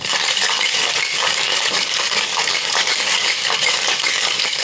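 Ice rattling hard inside a metal cocktail shaker as it is shaken, a rapid clatter that goes on without a break.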